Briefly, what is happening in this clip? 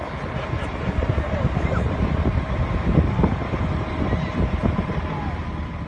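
Outdoor street noise.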